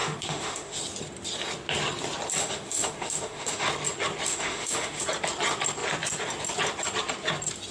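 Silicone spatula stirring a thick yogurt marinade in a plastic bowl: faint, irregular wet scrapes and soft clicks, several a second.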